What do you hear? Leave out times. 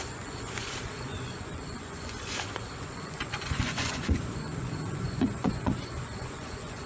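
Steady chirping of insects with a low buzz of honeybees around an open hive, broken by a few sharp knocks of wooden hive parts being handled.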